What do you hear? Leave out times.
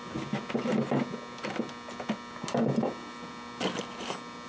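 Scattered light clicks and knocks of wires and a small aluminium heat sink with transistors being handled and set down on a wooden workbench, over a steady electrical hum.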